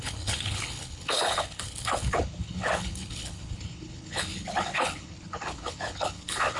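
Long-pole harvesting sickle working at oil palm fronds in the crown: scattered short knocks and scrapes at irregular intervals, the loudest about a second in.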